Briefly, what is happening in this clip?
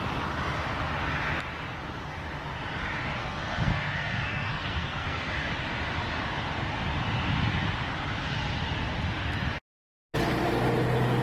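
A Boeing 737-700's CFM56-7B jet engines running at low taxi power: a steady rushing hum.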